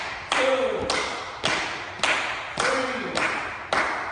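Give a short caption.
Dancers jumping in unison and landing on a hard tiled floor.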